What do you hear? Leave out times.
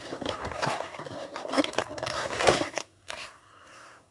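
Toy-car packaging being opened and handled.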